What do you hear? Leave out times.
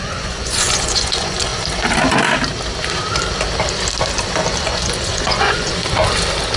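Plantain dough snacks frying in hot oil in an aluminium pan, with a steady sizzle.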